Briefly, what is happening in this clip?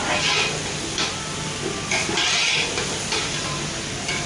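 A cooking utensil stirring and scraping food in a metal pot, in about seven irregular strokes over a steady background hiss.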